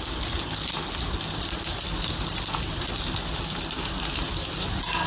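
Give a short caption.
Sliced red cabbage and bell peppers sizzling as they sauté in hot oil in a miniature iron kadai. A small steel spoon stirs and scrapes the pan, with scattered sharp clicks.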